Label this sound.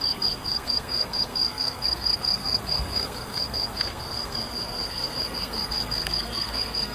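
cricket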